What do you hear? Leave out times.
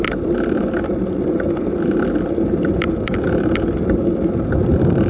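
Steady muffled ride noise from a bicycle climbing slowly on asphalt, picked up by a camera mounted on the bike, with frequent sharp clicks and rattles from the bike.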